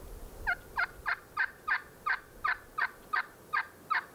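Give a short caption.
Wild turkey yelping.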